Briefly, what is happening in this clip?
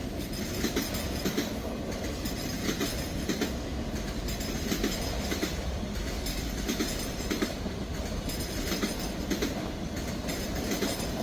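Autorack cars of a Norfolk Southern manifest freight train rolling past: a steady wheel-and-rail rumble with repeated clickety-clack as the wheels strike the rail joints.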